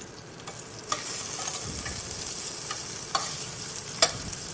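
Already-cooked potatoes sizzling as they brown in a stainless-steel sauté pan, turned with metal tongs that click sharply against the pan three times. The sizzle grows louder about a second in.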